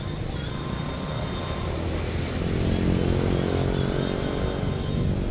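Jet airliner engines rumbling, growing louder from about halfway through as a low droning tone rises out of the noise.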